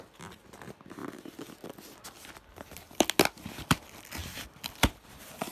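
Cardboard shipping box being torn open by hand, with rustling and crinkling throughout and several sharp, loud snaps between about three and five seconds in.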